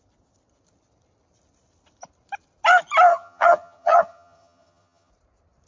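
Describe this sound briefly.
Young beagle hound barking while trailing a rabbit by scent, in quick runs of short, clipped barks.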